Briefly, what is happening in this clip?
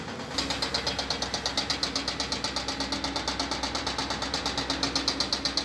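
An engine running steadily.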